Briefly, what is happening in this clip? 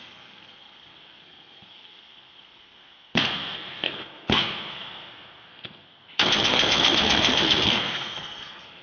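Shipboard heavy automatic weapons firing.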